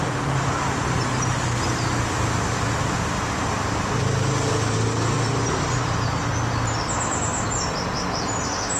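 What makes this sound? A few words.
bird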